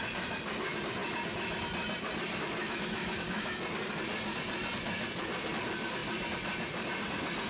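Freight train of loaded ethanol tank cars rolling past, steel wheels clacking over the rails in a loud, steady rumble.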